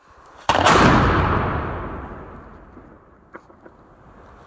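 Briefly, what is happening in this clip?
A 6-inch (150 mm) aerial display shell launched from its mortar.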